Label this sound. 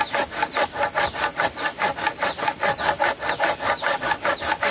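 handsaw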